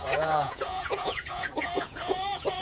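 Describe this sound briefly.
A flock of young chickens clucking and calling, many short calls overlapping without a break, as they crowd round to feed.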